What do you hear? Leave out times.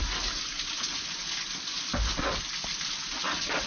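Steady hiss of a creek's running water, with scattered clicks and knocks through the first two-thirds.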